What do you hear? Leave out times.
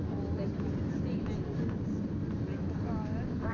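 Steady heavy rumble of a railway carriage running along the track, heard from on board, with people's voices talking faintly over it.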